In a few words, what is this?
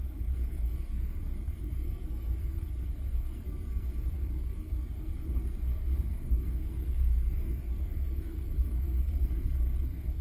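car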